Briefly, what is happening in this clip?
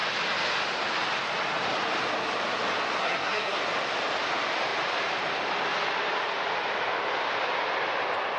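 Airbus A320neo jet engines on the takeoff roll.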